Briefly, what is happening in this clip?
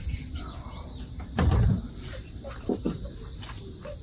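Steady high-pitched insect chorus.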